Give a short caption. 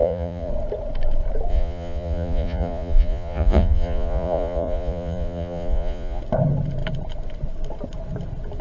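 Underwater ambience picked up by a submerged camera.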